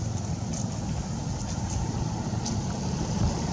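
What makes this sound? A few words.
vehicle engine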